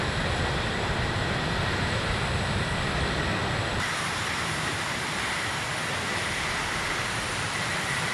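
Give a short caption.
Burning fuel tank cars of a train: a loud, steady rushing noise of the fire.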